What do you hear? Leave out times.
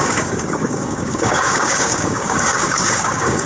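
Sea water splashing and sloshing against a sailboat's hull and swim ladder as the boat rolls, with several louder splashes.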